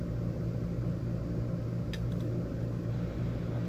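Steady low hum of a running motor, with one light click about two seconds in.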